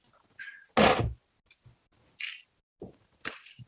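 Handling noise from a leather-hard earthenware pot being worked by hand: one dull thump about a second in, then a few soft, short scrapes and rustles.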